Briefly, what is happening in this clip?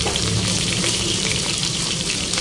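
Whole round scad (galunggong) frying in hot oil in a pan: a steady sizzle with fine, constant crackling.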